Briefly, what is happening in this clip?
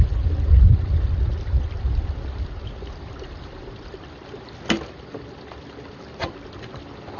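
Water running and trickling.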